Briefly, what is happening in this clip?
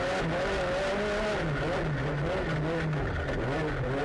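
Rally car engine heard from inside the cabin at full stage pace, revving up and dropping back again and again through gear changes.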